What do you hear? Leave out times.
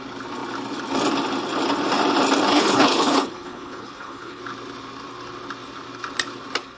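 Drill press spindle running steadily.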